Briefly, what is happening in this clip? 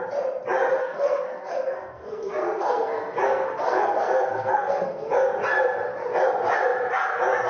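Several dogs barking almost without pause in a tiled shelter kennel room, their barks and yips overlapping.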